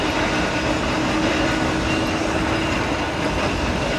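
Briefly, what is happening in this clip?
Blackpool 'Boat' tram running along the track, heard from its open deck: a steady noise of wheels on rail and running gear.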